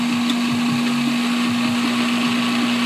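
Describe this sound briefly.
Bridgeport vertical milling machine spindle running steadily while an end mill cuts an aluminium part.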